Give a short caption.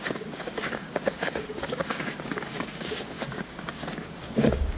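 Footsteps crunching in fresh snow, an irregular run of soft crunches.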